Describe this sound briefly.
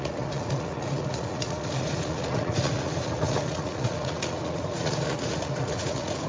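Marbled wagyu slices sizzling on a charcoal yakiniku grill, with many small crackles and pops as the rendering fat drips onto the coals and flares up. A steady low hum runs beneath.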